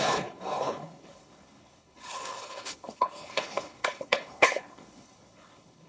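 Toasted malted barley being tipped and scraped with wooden spatulas out of a ceramic pan into an earthenware bowl: rushing, rasping slides of dry grain, then a run of short knocks and clicks of the wooden spatulas against the pan.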